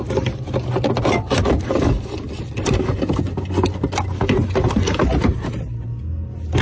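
A Cascadia's CPC module and its plastic mount being worked loose by hand without cutting the zip tie: a quick run of plastic clicks, knocks and rattles that eases off about a second before the end, over a low steady hum.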